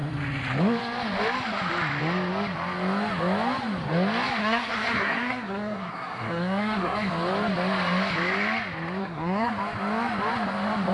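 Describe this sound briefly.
Sport bike engine revving up and down over and over as the bike spins donuts, with the rear tyre skidding on the pavement.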